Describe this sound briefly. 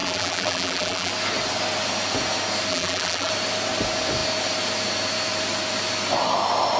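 Vacuum cleaner drawing air through a core-drill dust shroud, running steadily.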